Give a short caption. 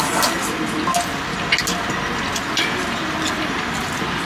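Eating and drinking sounds: a milkshake sipped through a straw and a donut being chewed, with a few short sharp clicks and smacks over a steady low hum.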